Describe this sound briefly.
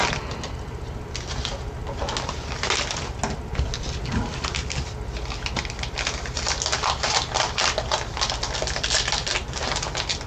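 Basketball trading cards being handled and flipped through.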